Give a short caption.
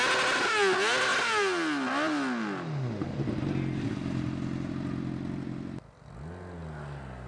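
Yamaha R6 inline-four with an Akrapovic exhaust, revved in a string of quick blips that climb high and fall straight back.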